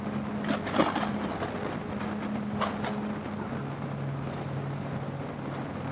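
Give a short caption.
Harley-Davidson V-twin motorcycle engine running on the road, its steady note switching between two pitches, over wind and road noise.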